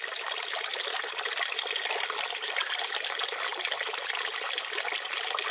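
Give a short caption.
A thin stream of water falling from a spout into a shallow pond, splashing steadily.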